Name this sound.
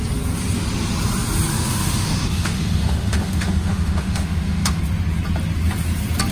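traffic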